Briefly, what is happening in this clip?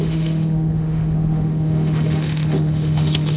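Steady drone of a motorboat engine holding one pitch.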